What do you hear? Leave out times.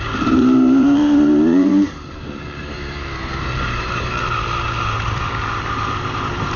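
Honda CR250R two-stroke single-cylinder dirt bike engine revving hard in four rising bursts, easing off between them.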